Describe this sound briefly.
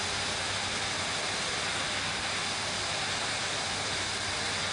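Numatic Henry HWD370 wet and dry vacuum cleaner switched on.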